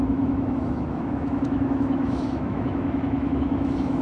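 Steady road and engine noise inside a moving car's cabin, with a constant low hum.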